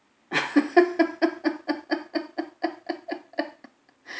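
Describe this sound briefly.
A person laughing.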